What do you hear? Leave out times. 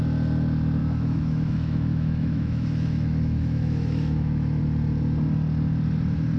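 Mercury 6 hp outboard motor running steadily under way, a constant drone pushing a small inflatable boat.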